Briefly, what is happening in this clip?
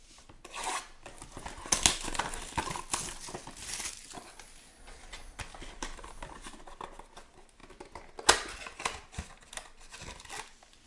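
Cellophane shrink wrap crinkling and tearing as trading card boxes are unwrapped and opened, with many sharp clicks and scrapes of cardboard and packs being handled.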